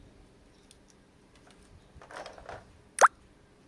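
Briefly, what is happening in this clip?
Hands handling a die-cast and plastic action figure and its packaging.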